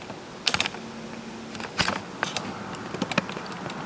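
A few light clicks and taps: one sharp click under a second in, then scattered softer ones.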